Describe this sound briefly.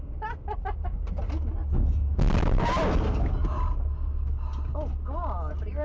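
Steady low road and engine rumble inside a moving car.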